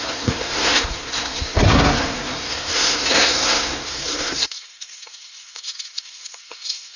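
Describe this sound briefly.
Snow shovels and push scoops scraping and shoving deep snow across a roof, with snow sliding and pouring over the eaves.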